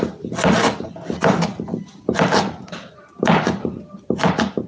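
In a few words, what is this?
knife chopping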